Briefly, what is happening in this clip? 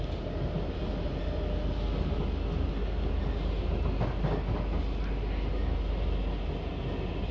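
Cabin noise of an SMRT C151 metro train in motion: a steady rumble of wheels on the rails.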